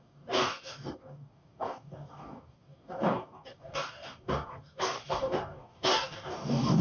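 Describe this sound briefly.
Soapy clothes being scrubbed and squeezed by hand in a plastic basin of water.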